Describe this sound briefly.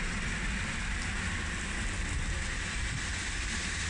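Heavy rain falling and splashing on a wet road and pavement, a steady hiss, with passing traffic on the wet road adding a low rumble underneath.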